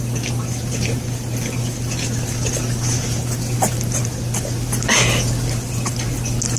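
Two-week-old pit bull puppy letting out a short, sharp squeal about five seconds in, with a fainter squeak a little before it, while being rubbed on its belly.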